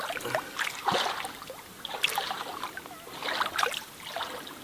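A hand dipping and moving in shallow lake water at the shore, making a few irregular splashes and trickles.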